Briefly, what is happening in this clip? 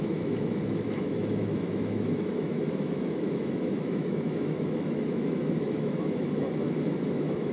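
Boeing 737 airliner taxiing on the ground, heard from inside the cabin: a steady low drone of the jet engines at idle and the cabin's air noise.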